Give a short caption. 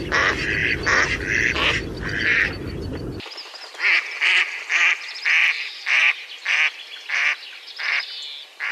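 Ducks quacking.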